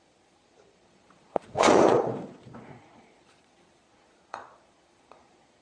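A golf driver, 45.5 inches long with a 195 g weighted head, hitting a ball off a simulator mat: a short sharp click, then a loud crack of the strike and the ball smacking into the impact screen, fading over about half a second. A smaller knock follows a few seconds in.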